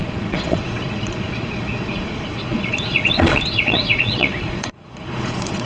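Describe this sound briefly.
A songbird singing phrases of quick, repeated high chirps, several phrases in a row, over a steady outdoor background.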